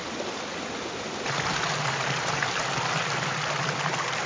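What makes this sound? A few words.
stream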